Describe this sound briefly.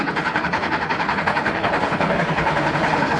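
Queensland Rail BB18¼ class Pacific steam locomotive working hard up a grade, its exhaust beat growing steadily louder as it approaches.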